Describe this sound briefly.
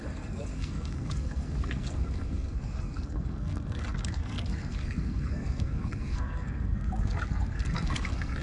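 Wind rumbling on the microphone and water washing against the breakwater rocks.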